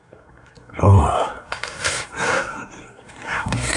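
Eating noises from Rupali mangoes being chewed and sucked straight from the fruit: short irregular wet bursts with breaths between them.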